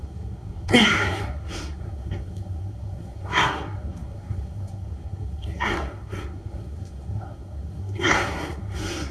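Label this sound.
breathing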